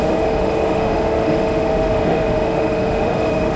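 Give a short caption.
Steady hum with several constant tones from a stationary C151 MRT train's onboard equipment, heard inside the car while it stands at the platform with its doors open.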